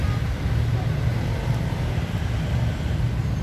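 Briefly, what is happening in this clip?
A steady low rumble with no clear pitched source.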